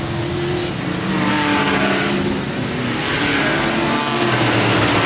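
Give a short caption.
Formula One car engines revving and passing, several at once, their pitches overlapping and rising and falling without a break.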